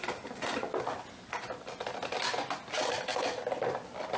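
Cardboard box and its plastic window insert being handled and slid apart: a run of small clicks, taps and papery rustles, busiest about halfway through.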